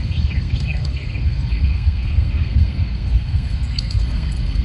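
Outdoor wind rumbling on the microphone, with a small bird giving a quick run of short, falling chirps through the first half and a faint click about four seconds in.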